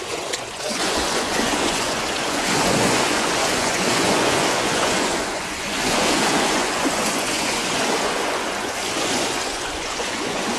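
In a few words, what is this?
water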